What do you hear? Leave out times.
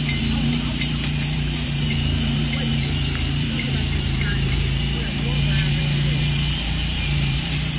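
Engine of a compact machine moving a portable building, running steadily with a low hum.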